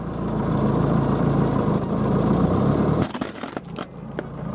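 A car engine running as the spiked tire creeps forward, then, about three seconds in, a quick burst of cracking and shattering as the tire crushes a glazed ceramic frog-shaped soap dispenser.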